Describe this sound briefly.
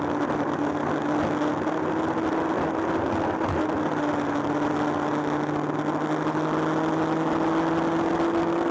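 Modified McCulloch MC49 single-cylinder two-stroke kart engine running under load on track.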